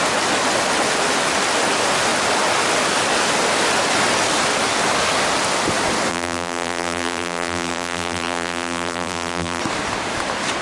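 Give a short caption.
Mountain creek rushing over rocks, a steady, dense wash of water.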